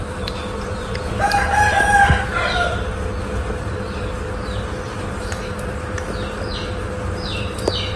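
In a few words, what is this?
rooster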